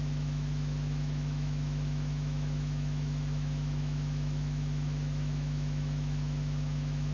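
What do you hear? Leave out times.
Steady electrical hum with a faint hiss underneath, unchanging throughout.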